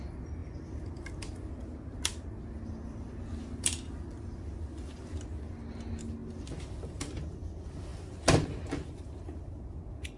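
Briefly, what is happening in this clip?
Scattered clicks and light knocks of metal and plastic parts as a VCR tape transport mechanism is handled and taken apart by hand.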